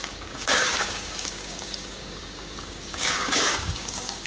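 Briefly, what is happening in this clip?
Steel spoon stirring and mashing thick, wet tapioca and chicken mix in a clay pot.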